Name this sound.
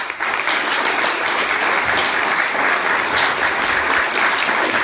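applause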